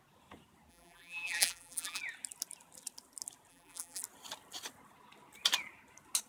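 A young Australian magpie gives two short, soft calls that rise and fall. These are followed by scattered sharp clicks and taps, with a louder flurry about five and a half seconds in as it flaps its wings and leaves the railing.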